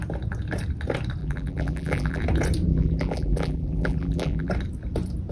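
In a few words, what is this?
dripping water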